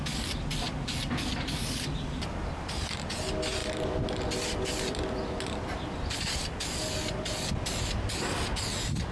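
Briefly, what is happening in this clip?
Aerosol can of sealer primer spraying in repeated short hisses, broken by many brief pauses, with a few low thumps in between.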